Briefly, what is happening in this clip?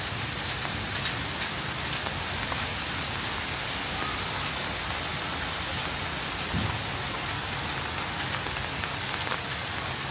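Rain falling steadily, heard as a dense patter of small drop ticks.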